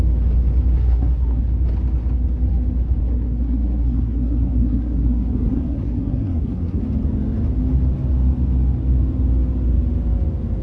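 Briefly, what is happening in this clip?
Scania N230UD OmniCity double-decker bus under way, heard from on board: its five-cylinder diesel engine drones steadily through the cabin along with road noise.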